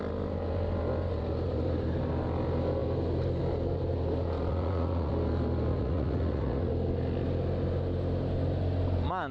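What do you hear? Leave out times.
BMW F800GS parallel-twin engine running through an open, silencer-less exhaust while riding along.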